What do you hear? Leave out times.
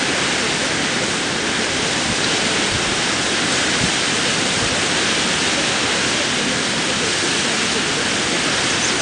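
Fast mountain river rushing over rocks in white water.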